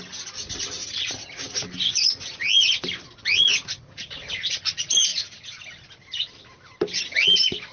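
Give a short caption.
Budgerigars chirping and calling: many short rising-and-falling chirps that come in clusters.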